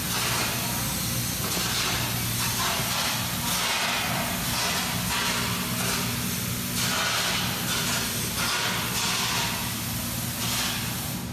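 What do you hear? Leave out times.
Pneumatic needle scaler chattering against a steel weld in several short trigger bursts, clearing slag from the fillet welds.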